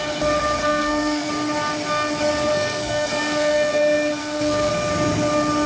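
CNC router spindle whining steadily as its bit cuts a groove into a solid wood panel, with a hiss from the cutting. The whine drops out briefly now and then.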